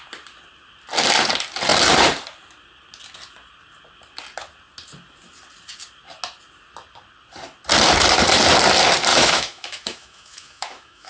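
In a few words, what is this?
plastic bag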